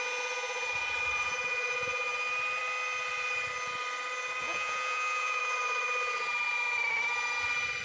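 Electric power tool motor running steadily at speed, a whine made of several pitches at once, which sags briefly and dips in level near the end.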